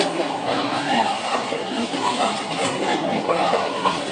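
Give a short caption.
Running noise inside a CSR Nanjing Puzhen metro car as the train pulls away from a station.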